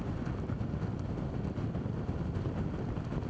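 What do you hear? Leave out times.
Car driving along a dry dirt road: steady rush of wind on the microphone over low tyre and road rumble, with a few faint ticks.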